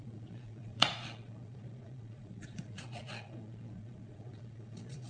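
Kitchen knife slicing a strawberry on a wooden cutting board: one sharp knock of the blade on the board about a second in, then a few light taps and clicks.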